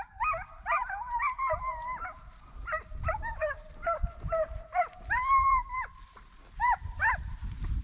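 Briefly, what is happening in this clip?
A pack of deer hounds baying, several dogs at once.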